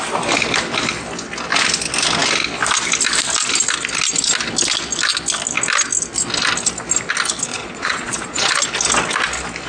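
A jeep rolling slowly along a dirt forest track, with irregular crunching and light rattling clicks, several a second.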